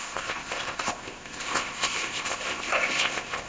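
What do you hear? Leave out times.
Rustling and light clicks of equipment being handled.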